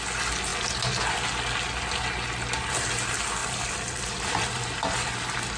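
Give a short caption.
Sauce and fried chicken sizzling in a hot wok while being stirred with a slotted spoon.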